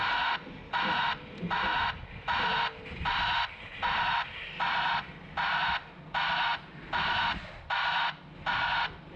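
Reversing alarm on a Grove mobile crane beeping steadily, about four beeps every three seconds, over the low running of the crane's engine.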